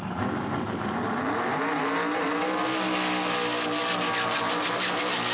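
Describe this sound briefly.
Twin-turbo V8 drag car engine.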